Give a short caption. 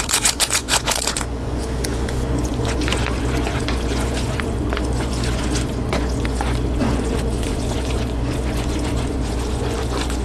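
Wooden chopsticks stirring sauce-coated instant noodles in a paper bowl.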